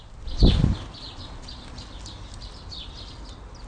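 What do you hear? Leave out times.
A flock of house sparrows chirping busily and continuously, many short chirps overlapping.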